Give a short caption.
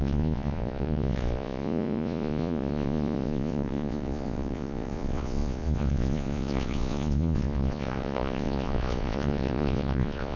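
Wind buffeting a body-worn camera microphone over shoreline surf, with a steady low hum underneath. Scattered footsteps and handling knocks on rock.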